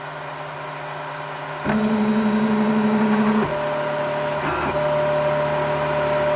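3D printer running, its stepper motors giving steady whining tones that change pitch as the print head's moves change speed. A louder, lower whine starts about one and a half seconds in and, about two seconds later, gives way to a higher steady tone.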